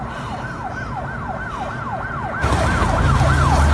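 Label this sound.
siren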